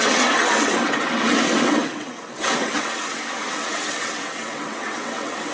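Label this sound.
television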